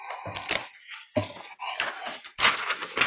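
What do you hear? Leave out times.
Papers rustling and crinkling close to the microphone in fits and starts, with a few sharp cracks.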